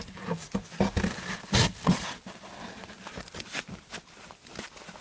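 Close handling noise of an old black shoe being gripped and flexed by hand right against the phone: scattered knocks, clicks and rubbing. The loudest is a sharp knock about two seconds in, then quieter fumbling.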